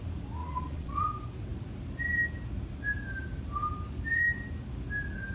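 Timneh African grey parrot whistling a string of about eight short, clear notes that hop up and down in pitch like a little tune.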